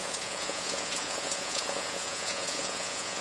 soft rain and gutter
rain soft water dripping gutter
rain, soft, water